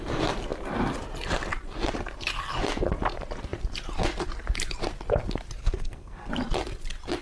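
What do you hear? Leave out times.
Ice chunks coated in matcha powder being bitten and chewed close to the microphone: a dense, irregular run of crisp cracking crunches.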